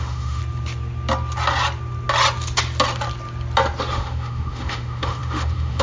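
A utensil stirring and scraping scrambled eggs in a metal pan, with irregular scrapes and clinks against the pan; the sharpest knock comes about three and a half seconds in.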